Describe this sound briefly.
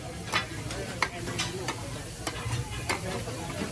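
Flat metal spatula clanking and scraping on a large flat griddle as chicken in gravy is stirred and chopped, over steady sizzling.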